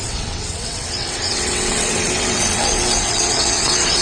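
Steady outdoor background noise with an even high hiss, like insects or field ambience, settling in about a second in.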